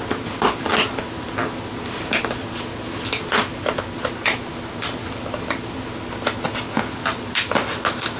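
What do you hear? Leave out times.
Hands opening a cardboard retail box.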